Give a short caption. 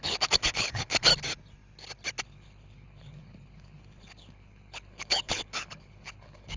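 Nearly grown blue tit nestlings scrabbling and shuffling in a wooden nest box, close to the microphone: long bursts of rapid scratchy rustling and scraping.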